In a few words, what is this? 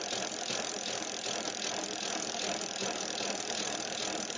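rattle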